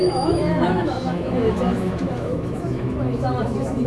Hamilton St Allentown, PA - Allentown Bus Terminal
Tuesday evening in the Allentown Bus Terminal lobby